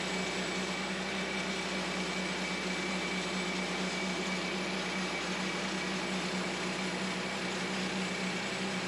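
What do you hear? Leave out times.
Woodland Mills portable bandsaw mill with its small gas engine running steadily while the band blade cuts along a log. The sound holds the same loudness and pitch throughout.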